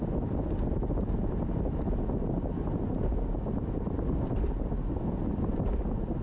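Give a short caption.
Steady low rumble of road and wind noise from a car driving, with a few faint ticks.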